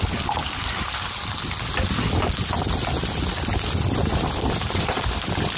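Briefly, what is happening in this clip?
Wind buffeting the microphone as a steady low rumble, with a few light clicks and crackles scattered through it.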